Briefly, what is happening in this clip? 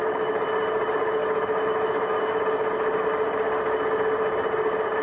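Machine tool running steadily with a whine made of several steady tones.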